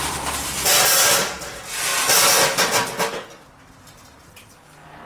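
Glowing charcoal briquettes tipped out of a chimney starter into the steel Petromax Atago, clattering and rattling onto its grate in two loud pours, then going quiet about three and a half seconds in.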